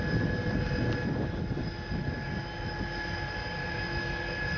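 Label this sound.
towboat engine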